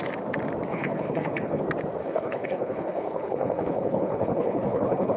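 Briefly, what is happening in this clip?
Tandem-rotor Chinook helicopter approaching, its rotors beating in a fast, even throb that grows steadily louder.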